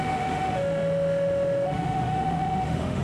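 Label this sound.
level crossing alarm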